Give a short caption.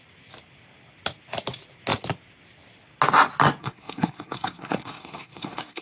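Hatchet packaging and its hard plastic blade sheath being handled and pulled apart by hand.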